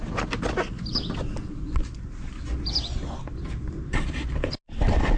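Tools and cases being handled and shifted in a job box: scattered clicks and knocks, with one sharp knock about two seconds in. A bird chirps every couple of seconds in the background.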